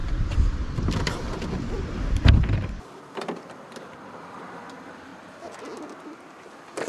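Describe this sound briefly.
Packing gear into a kei truck camper.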